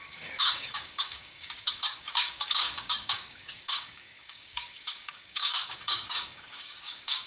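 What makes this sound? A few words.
spoon and pot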